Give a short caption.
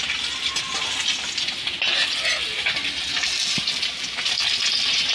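Katla fish pieces sizzling in hot oil in a metal kadai, with a metal spatula clicking and scraping against the pan as the fried pieces are lifted out.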